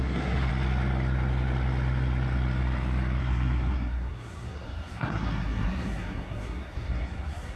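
Grain semi truck's diesel engine running with a steady low drone that cuts off about four seconds in. A brief falling squeal follows about a second later, then lower road noise from trucks on the highway.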